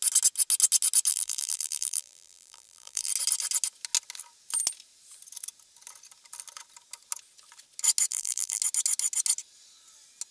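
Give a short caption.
Hand file rasping across the steel of an axe head clamped in a vise, filing the cutting edge in repeated strokes.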